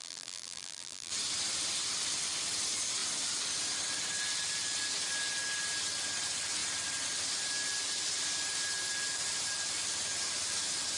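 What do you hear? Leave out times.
Christ C100 rollover car wash running: a steady, loud rushing noise of the machine's motors, brushes and water.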